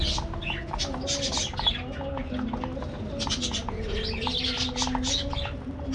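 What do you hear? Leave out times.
A flock of budgerigars chattering and chirping, many short high calls overlapping in dense bursts, over a low wavering tone.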